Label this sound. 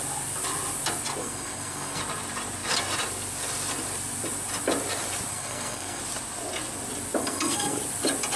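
baling wire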